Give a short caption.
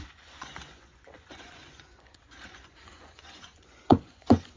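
Bricklaying work: scattered clicks and taps of trowels and bricks.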